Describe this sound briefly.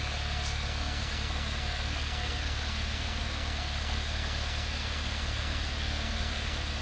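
2012 Cadillac SRX's 3.6-litre V6 idling steadily through its stock exhaust, heard at the twin tailpipes: mostly a low engine hum with little exhaust note.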